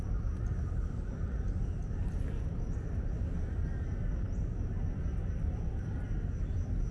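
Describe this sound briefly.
Steady low rumble of outdoor background noise, with faint high chirps now and then and a thin steady high tone over it.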